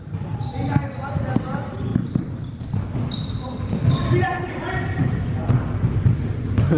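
Basketball bouncing on a hardwood gym floor during play, irregular thuds ringing in a large hall, with voices.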